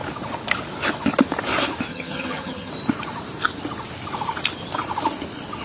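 Soft eating sounds: fingers picking up scattered rice grains from a banana leaf, with quiet chewing and a few sharp clicks and taps, the loudest about one and a half seconds in.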